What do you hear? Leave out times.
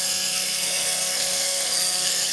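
Small geared electric motor running steadily with a whirring whine, turning the crank linkage that drives a pair of model oars.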